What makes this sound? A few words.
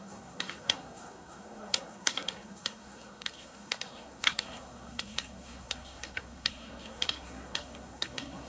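knitting needles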